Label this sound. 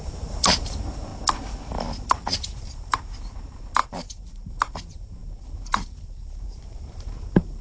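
mole rat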